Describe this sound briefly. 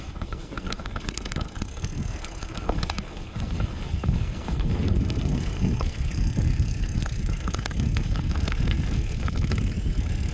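Mountain bike descending a dirt trail: a steady low wind rumble on the microphone, with the bike clattering and rattling over rough ground throughout.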